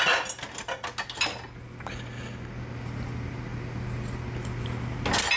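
A metal spoon and ceramic dishes clinking as they are handled in a dishwasher rack, a run of sharp clinks in the first two seconds, over a steady low hum. A short noisy burst comes near the end.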